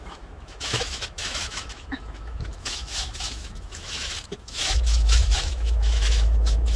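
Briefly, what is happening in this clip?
Long-handled broom sweeping dry orange-tree leaves over bare earth in quick, repeated brushing strokes.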